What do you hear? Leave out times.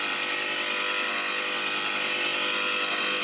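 Andrew James electric ice cream maker running: its motor turns the paddle that churns the mixture in the freezer bowl, giving a steady whine with several tones.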